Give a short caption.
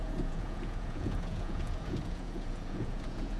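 Wind buffeting the microphone through an open car window.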